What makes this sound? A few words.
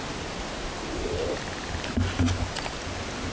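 hiss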